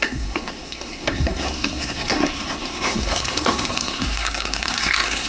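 An okonomiyaki of cabbage batter and fatty pork belly sizzling in an electric skillet, with a wooden spatula and a turner scraping and tapping against the pan as they work under its edges to loosen it for flipping. The taps come irregularly, one sharper knock about two thirds of the way in.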